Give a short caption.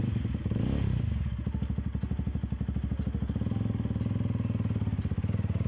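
Mahindra Mojo's 295 cc single-cylinder engine running as the motorcycle pulls away.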